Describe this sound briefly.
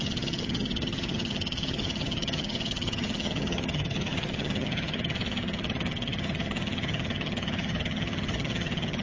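Motorboat engine running steadily with an even low hum, under a constant hiss.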